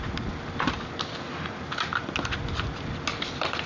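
Unboxing packaging being handled and cleared aside, a paperboard box tray and plastic-wrapped accessories: a string of irregular light clicks and taps, with sharper knocks about one and two seconds in and a quick cluster near the end.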